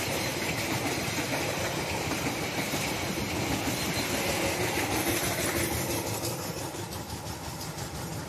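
Passenger train coaches rolling past on their steel wheels and rails. The sound eases off in the last couple of seconds as the final coach pulls away.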